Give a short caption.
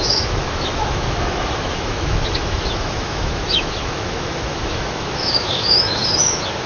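A pigeon cooing.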